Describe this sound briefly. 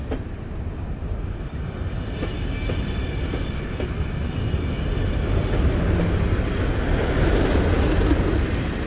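Colas Rail class 37 diesel locomotive hauling a Network Rail test train through the station.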